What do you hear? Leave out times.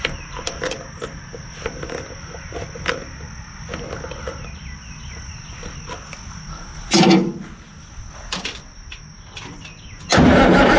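Light clicks and taps of hand work on the fuel lines.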